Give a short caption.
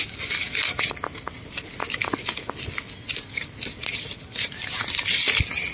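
Dry leaf litter and soil rustling and crunching in scattered bursts, as hands and a digging tool work around termite mushrooms on the forest floor. A steady high insect trill runs underneath.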